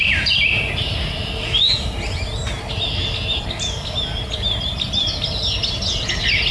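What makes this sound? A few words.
songbird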